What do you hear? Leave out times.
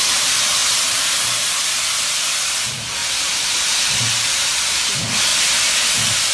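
NSWGR 36 class 4-6-0 steam locomotive 3642 pulling away: a loud hiss of steam from its cylinder drain cocks.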